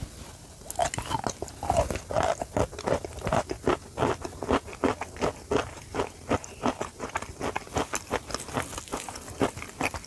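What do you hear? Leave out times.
Close-up crunching and chewing of brittle, chalk-like chunks.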